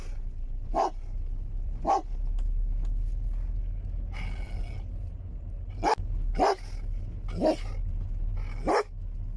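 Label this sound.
dog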